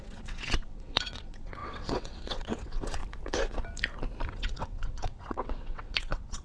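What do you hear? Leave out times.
Close-miked chewing, biting and wet mouth sounds of a person eating raw lobster meat, with many small irregular clicks and crunches and no break.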